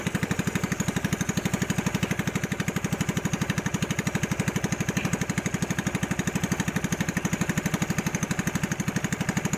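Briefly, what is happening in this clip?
Small engine driving a narrow river boat, running steadily at an even speed with a fast, regular pulse.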